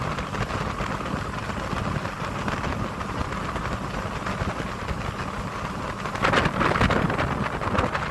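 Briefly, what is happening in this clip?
Motorboat underway across open water: engine drone mixed with wind rushing over the microphone and water hissing along the hull.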